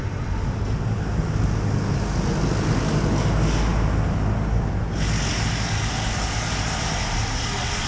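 Outdoor street ambience: a steady low rumble of traffic with wind buffeting the microphone, and a brighter hiss joining about four and a half seconds in.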